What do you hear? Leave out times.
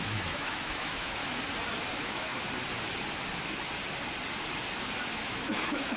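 Steady rush of river water, an even hiss with no break.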